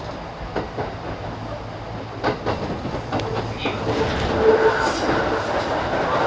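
Interior running sound of a Kintetsu 1000 series electric train at speed: a steady low rumble, with the wheels clicking over rail joints a few times. A steady pitched tone joins about four and a half seconds in and fades near the end.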